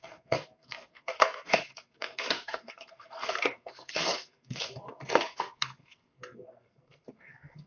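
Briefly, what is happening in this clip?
Foil wrapper of a hockey trading card pack crinkling and tearing as it is ripped open and the cards handled.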